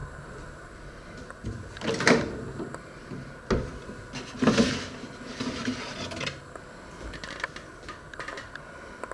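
Countertop microwave oven door opened, then a metal baking tray slid out and handled: a loud clack about two seconds in, and a longer scraping clatter about four and a half seconds in, followed by smaller knocks.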